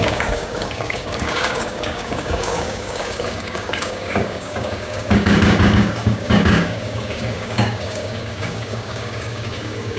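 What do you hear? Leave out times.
A wooden spoon stirring and scraping a stew in a stainless steel pressure cooker pan, with the food simmering.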